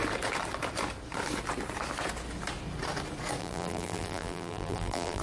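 Fishing lure packages being handled: a run of irregular small clicks and taps, with one sharper click about four and a half seconds in.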